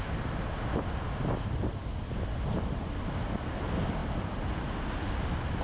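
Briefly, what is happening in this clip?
Steady road and wind noise from a moving car, a low rumble with wind buffeting the microphone.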